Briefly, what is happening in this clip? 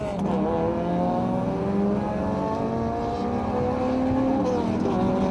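Straight-six engine of a BMW E36 M3, heard from inside the cabin on a spirited downhill run.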